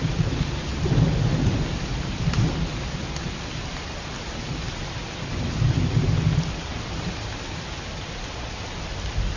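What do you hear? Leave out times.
Steady rain falling.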